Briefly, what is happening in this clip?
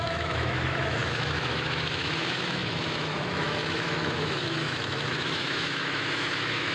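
Radial aircraft engine of a modified pulling tractor running flat out under load as it drags the weight sled: a loud, steady drone whose low pitch wavers through the run.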